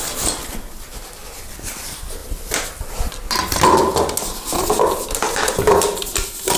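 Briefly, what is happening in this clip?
Metal pot and nested parts of a backpacking stove cooking system clinking and knocking, with the rustle of its fabric cover as they are pulled out and handled.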